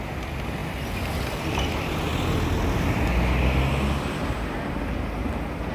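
Car engines running as street traffic moves across a level crossing once the barriers lift. The low rumble grows louder around the middle and then eases off.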